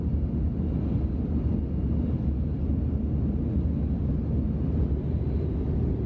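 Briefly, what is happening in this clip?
Airbus A319 passenger-cabin noise in flight: a steady, deep rumble of engines and airflow that does not change.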